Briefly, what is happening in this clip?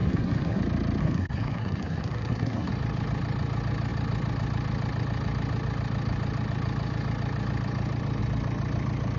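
JCB 3CX backhoe loader's diesel engine idling steadily.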